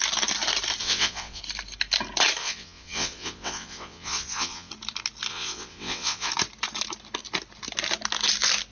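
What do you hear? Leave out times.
Foil wrapper of a Panini Unparalleled football card pack crinkling and being torn open by hand, in a run of sharp crackles.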